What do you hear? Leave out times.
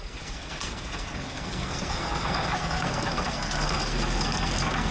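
Low rumble of a heavy vehicle drawing near, growing steadily louder.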